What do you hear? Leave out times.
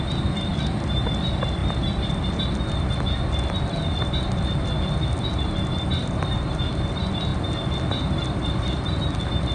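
Sugar gliders chewing and licking at a piece of cooked pork, faint small wet clicks, over a steady high-pitched trill and a low hum.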